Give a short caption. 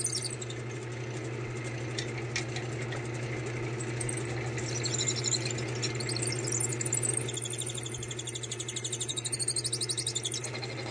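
Lathe motor running with a steady hum while a drill bit in the headstock chuck bores into a wooden chair spindle fed onto it by hand. The bit squeals at high pitch as it cuts.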